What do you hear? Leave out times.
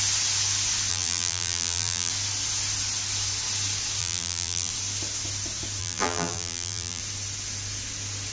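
Chopped garlic sizzling in hot oil in a frying pan, with a little water just added.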